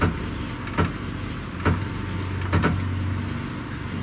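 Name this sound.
CNC mill motor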